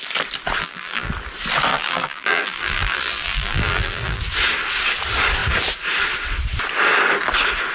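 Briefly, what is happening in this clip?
Wind buffeting a chest-mounted action camera's microphone in uneven gusts, with footsteps on grass and rock during a descent of a steep slope.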